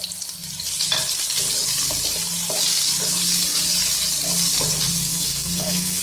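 Chopped onions, garlic and green chillies sizzling in hot oil in a pan while being stirred with a wooden spatula. The sizzle grows louder about half a second in, with a few light taps of the spatula, and the sound cuts off suddenly near the end.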